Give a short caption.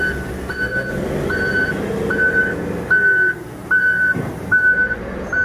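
Caterpillar 785C mining haul truck rigged as a water truck.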